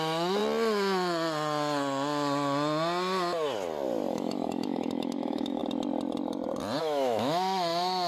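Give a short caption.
Maruyama 5100 two-stroke chainsaw (3.8 hp) running at high revs while cutting through thick firewood logs.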